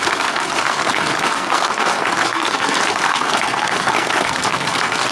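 Crowd applauding steadily, a dense, even sound of many hands clapping.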